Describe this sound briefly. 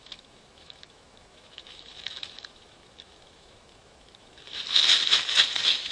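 Raccoon dog moving in dry leaf litter: scattered crackles and short rustles as it forages.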